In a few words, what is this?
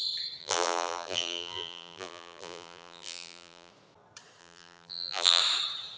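badminton racket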